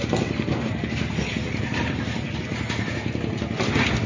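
A motor running steadily with a low hum, with a few short knocks and rustles of handling.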